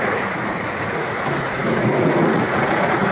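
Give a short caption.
Hornby OO-gauge model trains running on track: small electric locomotive motors whirring and wheels clattering over rail joints and points.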